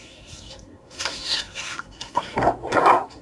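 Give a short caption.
Pages of a large hardbound book with glossy paper being turned by hand: irregular paper rustles and flaps, each page slapping down as it turns.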